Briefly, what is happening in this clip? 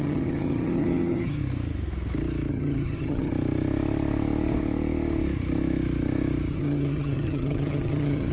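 Small motorcycle engine running steadily under way on a trail.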